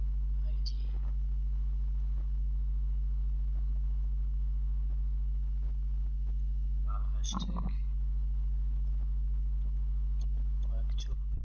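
Loud, steady low electrical mains hum picked up in the microphone's recording chain, with a few brief faint sounds around the middle and a short pop near the end.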